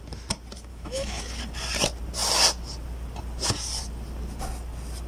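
Cardboard CD packaging being handled and unfolded: several short rubs and scrapes of paperboard, the loudest about two and a half seconds in, with a light click about half a second in.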